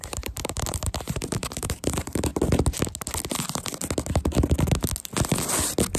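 Fingertips tapping and rubbing fast and unevenly right on the recording phone. It makes a dense run of muffled thumps and crackles, many per second.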